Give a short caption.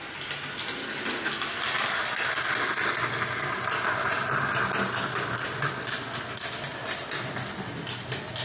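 Model train rolling along its track, its wheels clicking rapidly and fairly evenly over the rail joints.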